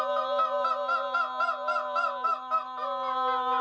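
A woman singing with quick warbling ornaments, about three a second, over a steady held drone; her line slides down to a lower held note a little past halfway.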